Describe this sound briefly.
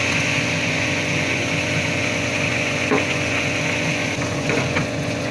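Grated beetroot sizzling steadily as it cooks in a clay pot, with a few light clicks of a steel spoon against the pot.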